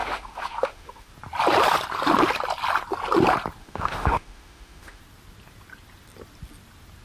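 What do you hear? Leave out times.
Shallow muddy water splashing and sloshing in irregular bursts as hands and feet churn it, with one sharp knock late on.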